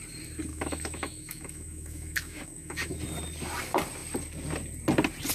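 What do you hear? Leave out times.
Scattered light knocks and clicks in a small fishing boat over a faint steady low hum.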